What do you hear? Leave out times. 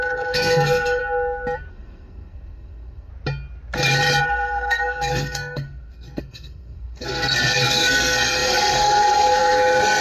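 Parkside PKBM 1800 A1 1800-watt core drill running a large diamond core bit into a concrete block, held freehand: a steady motor whine with a few clear pitched tones.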